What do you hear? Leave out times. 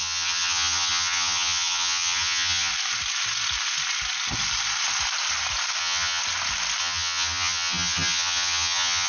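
Red chicory halves and garlic cloves frying in duck fat in a nonstick frying pan.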